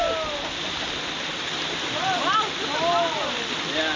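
Steady rush of a small waterfall pouring onto rocks, with people's voices calling out over it at the start and again about two seconds in.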